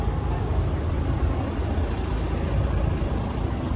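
Scania P410 tipper truck's diesel engine idling, a steady low rumble.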